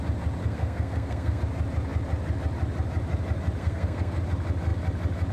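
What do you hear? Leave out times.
Pipe organ wind regulator on 20-inch wind pressure, feeding the pedal 32' Contra Tibia Clausa, 12 4/5' Tierce and 16' Trumpet, shaking under the tremolo. The wind throbs loudly in a rapid, even, low-pitched pulse that does not change.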